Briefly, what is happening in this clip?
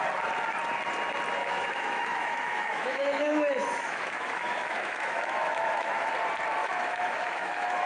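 Concert audience applauding, with shouts and whoops over steady clapping.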